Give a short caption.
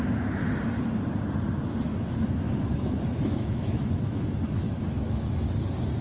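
Freight train cars rolling past on the rails, a steady rumble of wheels on track.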